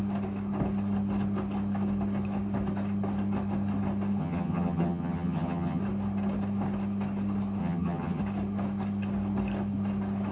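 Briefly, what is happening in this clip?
Front-loading washing machine on its rinse cycle, the motor turning the drum in one long stroke: a steady motor hum under the swish and patter of wet laundry tumbling in the drum.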